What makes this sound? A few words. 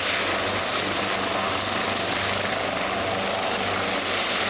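helicopter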